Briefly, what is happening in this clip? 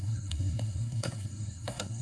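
A steady low rumble throughout.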